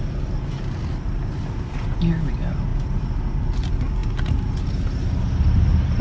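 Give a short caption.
Pickup truck's engine and tyre rumble heard from inside the cab while it rolls slowly along the road, the side window open.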